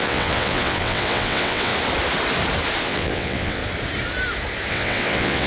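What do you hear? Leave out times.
Small sea waves breaking and washing up a sandy beach.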